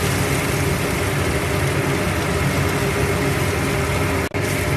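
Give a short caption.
Aromatics and small dried anchovies sizzling as they are stir-fried in a frying pan.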